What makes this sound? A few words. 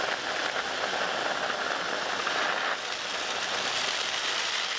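hose water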